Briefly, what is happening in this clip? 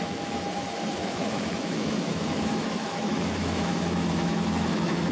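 Airport ramp noise beside a parked Boeing 737: a steady rushing hiss with a thin high whine.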